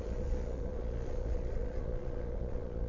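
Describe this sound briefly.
Steady low rumble and hum inside a car cabin, with one faint steady tone running through it.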